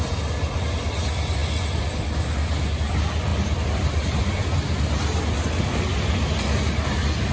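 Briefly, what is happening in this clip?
Freight train passing close by: a string of boxcars rolling steadily, their wheels giving a constant low rumble on the rails.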